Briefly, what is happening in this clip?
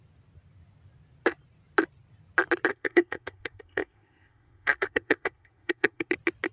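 Grey francolin calling.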